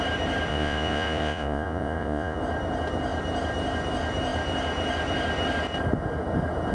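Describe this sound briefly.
An electric-locomotive-hauled passenger train running into a station, with a continuous rumble and high whining tones.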